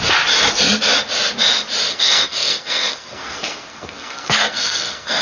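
People panting hard after running, fast rasping breaths about three a second that ease off briefly, then a sudden louder burst about four and a half seconds in.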